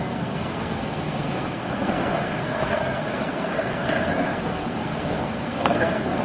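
DHC2000 oxy-acetylene welding torch with a #2 tip at low pressure (4 psi oxygen, 4 psi acetylene), its flame making a steady hiss as it melts a cast iron casting during a weld pass.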